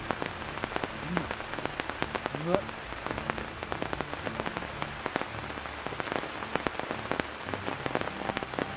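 Heavy rain pattering steadily on a tent's fabric, dense with individual drop hits.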